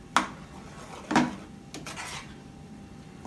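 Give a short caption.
Steel spoon stirring a thick masala paste in a frying pan, knocking and scraping against the pan's sides and base in irregular strokes, with a few longer scrapes.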